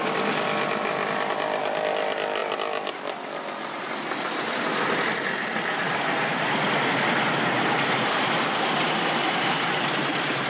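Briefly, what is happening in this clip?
Antique motorcycle engines running, with crowd voices mixed in.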